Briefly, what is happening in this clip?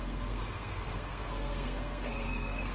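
Caterpillar 160M motor grader's diesel engine running steadily, a deep rumble with a thin steady whine over it.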